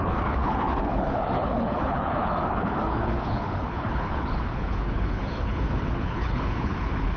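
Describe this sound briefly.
Street traffic: a steady low rumble of road vehicles.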